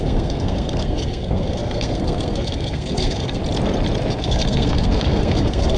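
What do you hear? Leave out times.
Mountain bike riding fast down a rocky singletrack: tyres crunching over loose stones and gravel, with the bike rattling over rocks in a steady stream of clicks and knocks, under a constant rumble of wind noise on the microphone.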